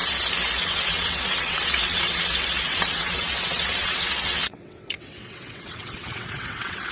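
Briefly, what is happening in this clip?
Fish pieces sizzling loudly in hot oil in a small frying pan.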